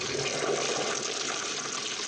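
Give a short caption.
Kohler Dexter wall-hung urinal flushing.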